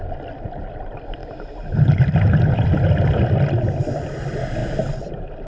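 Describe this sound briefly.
Scuba diver breathing through a regulator underwater.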